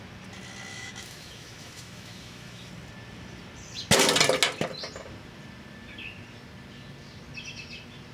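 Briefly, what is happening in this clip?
A giant Bic butane lighter bursting inside a running 700-watt Hamilton Beach microwave.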